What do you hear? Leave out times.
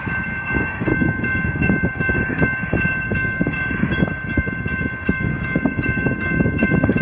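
Railroad crossing warning bell ringing steadily while the gate arms rise, over the low, knocking rumble of a freight train on the double-track line.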